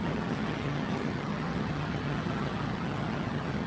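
Steady outdoor background noise in a park: an even hiss with a faint low hum under it and no distinct events.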